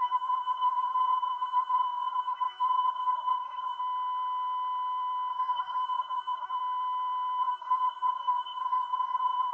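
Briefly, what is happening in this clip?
Continuous test tone broadcast with the UEIT television test card: a single high-pitched tone held at one steady pitch and level without a break.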